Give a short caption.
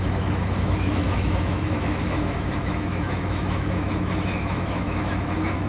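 Crawler bulldozer and single-drum road roller running together: a steady diesel drone with a low hum, track and drum rumble, and a thin high whine over the top.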